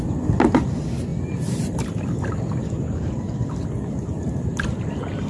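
Steady low wash of shallow lake water lapping, with two short knocks within the first second and a small splash near the end as a diver breaks the surface.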